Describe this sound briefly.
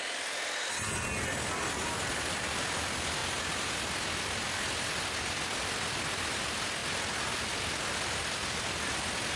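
Handheld angle grinder dry-cutting a black granite slab.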